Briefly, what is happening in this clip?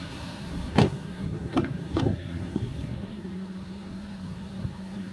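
Car door handle and latch clicking and knocking as the Toyota Corolla Altis's rear door is opened.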